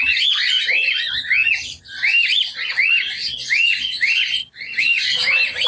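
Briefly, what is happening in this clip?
Cockatiel squawking without pause while it is caught and held by hand.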